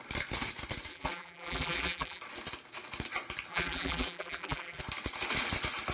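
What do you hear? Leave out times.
Skincare product packaging being opened by hand.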